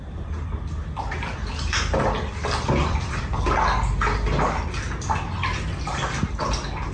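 Bath water splashing and sloshing in a tub in irregular bursts, starting about a second in.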